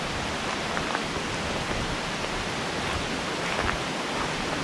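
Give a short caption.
Steady rush of a mountain stream: an even hiss of flowing water, with a few faint clicks.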